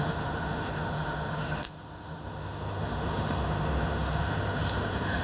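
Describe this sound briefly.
Steady low hum of aquarium filter equipment with a few thin steady tones.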